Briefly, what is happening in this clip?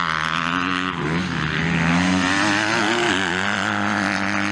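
Several motocross dirt bike engines revving hard, their pitch climbing and dropping with each throttle change and gear shift.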